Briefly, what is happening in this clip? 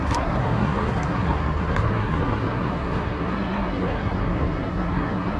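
Street traffic.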